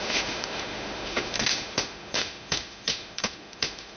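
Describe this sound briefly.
Anglo Arms 22-inch machete chopping into saplings and brush.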